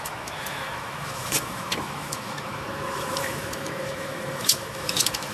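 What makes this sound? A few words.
carabiners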